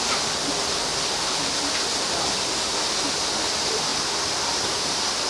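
Steady rushing noise of running or falling water.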